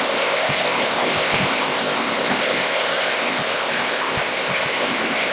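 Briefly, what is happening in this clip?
Muddy floodwater rushing and churning down a swollen stream after heavy rain, a steady rushing noise.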